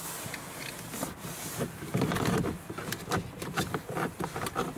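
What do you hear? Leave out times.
Hands working car wiring connectors and plastic door trim: a string of sharp plastic clicks as the pieces snap into place, with rustling handling noise between them.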